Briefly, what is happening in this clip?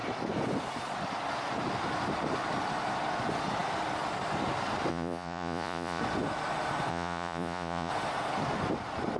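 Caterpillar 3126 inline-six diesel engine of a truck running steadily while it drives the hydraulics of a National articulating crane, raising and unfolding the boom.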